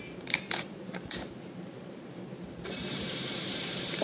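A few light clicks and knocks, then about three seconds in a pat of butter hits the hot flat-top griddle and starts sizzling, a steady hiss that slowly grows louder.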